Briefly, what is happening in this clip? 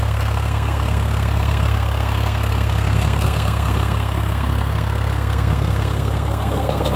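Swaraj 855 FE 4WD tractor's three-cylinder diesel engine running steadily under load, a constant low drone, as it pulls a PTO-driven rotavator tilling dry soil.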